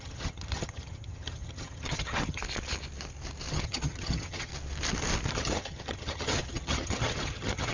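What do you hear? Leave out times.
Dry grass crackling and the cat's fur rubbing against a collar-mounted GoPro as the cat noses through dead grass, with irregular small clicks and scrapes and a few louder knocks.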